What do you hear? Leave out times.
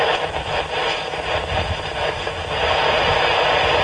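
Static hiss from a Yaesu FT-817 transceiver's speaker in AM mode, with no clear voice in it and a low rumble underneath. The hiss dips in a few places as the weak signal fades.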